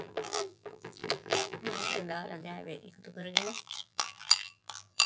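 Metal spatula scraping and knocking against a wok while stirring cooking apple jam. From about three and a half seconds in there is a quick run of sharp clicks of metal on cookware.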